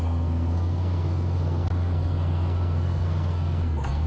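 A vehicle engine running with a steady low drone. There is a brief thin squeak about three and a half seconds in.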